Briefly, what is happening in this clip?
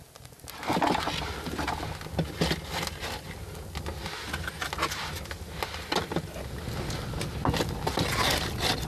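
Wood kindling fire burning in the firebox of a masonry wood stove.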